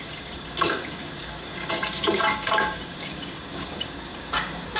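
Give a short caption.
Tap water running and splashing over a phone held in the stream and into a stainless steel sink, with irregular louder splashes as the phone is turned under the water.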